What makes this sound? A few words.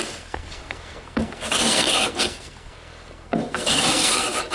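hand plane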